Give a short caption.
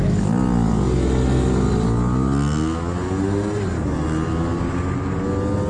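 Suzuki Raider 150 Fi single-cylinder motorcycle engine running steadily at standstill.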